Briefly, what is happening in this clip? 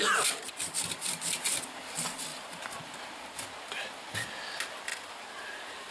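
A twisted metal rod worked back and forth inside the clogged tubes of a Golf 3 heater core, scraping out the deposits in quick rasping strokes.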